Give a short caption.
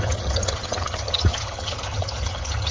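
Eggs frying in a cast-iron skillet: a steady sizzle with fine crackling, broken by a few short knocks.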